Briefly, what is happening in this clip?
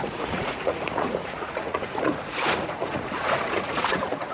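Choppy water slapping and splashing against a small boat's hull in quick, irregular splashes, with wind buffeting the microphone.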